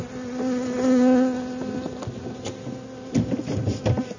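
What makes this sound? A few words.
honey bee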